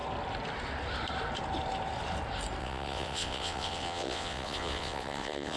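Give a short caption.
A hooked snook splashing at the surface while the angler works a spinning reel, with scattered sharp clicks, over heavy wind rumble on the microphone.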